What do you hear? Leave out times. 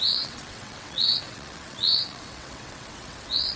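A bird chirping.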